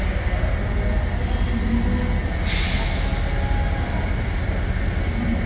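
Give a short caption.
International T444E 7.3-litre V8 diesel idling steadily.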